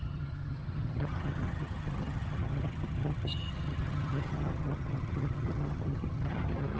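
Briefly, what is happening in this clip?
Wind rushing over the microphone of a moving motorcycle, mixed with its engine and road noise.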